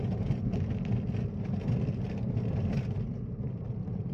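Steady road and engine noise inside the cabin of a moving car, a deep, even rumble.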